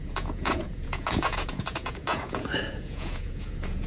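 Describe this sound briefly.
Irregular clicks, taps and light rubbing from hands handling a radio-controlled rally car's wheels and rubber tires.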